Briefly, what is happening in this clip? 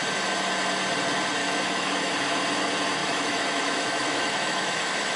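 Mazak CNC lathe running its right-angle live tool, a ball endmill milling small step-over cuts into an aluminium shaft. It makes a steady machine whine of several fixed tones over a constant hiss.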